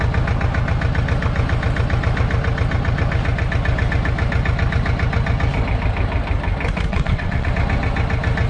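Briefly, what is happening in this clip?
Same tractor's diesel engine running steadily.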